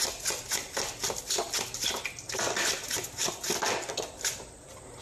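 Tarot deck being hand-shuffled: a quick run of papery card slaps, about five a second, with two louder snaps about two and a half and three and a half seconds in. The shuffling stops about four and a half seconds in.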